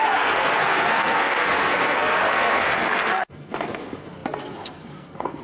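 Stadium crowd applauding between points. About three and a half seconds in the applause cuts off abruptly, and a tennis rally follows in a quiet stadium: a few sharp racket-on-ball hits and bounces.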